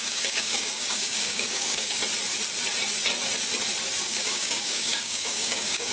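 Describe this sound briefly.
Vegetables sizzling and crackling in the steel wok of an automatic stir-fry machine while its mechanical stirring arm tosses them.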